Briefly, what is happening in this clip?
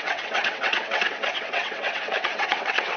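Wire whisk beating a flour-and-cold-water paste in a plastic bowl: a fast, continuous scraping and rattling against the bowl's side. The paste is being whisked smooth and lump-free as a thickener for stew gravy.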